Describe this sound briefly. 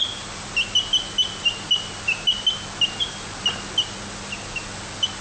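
A baby chick peeping over and over.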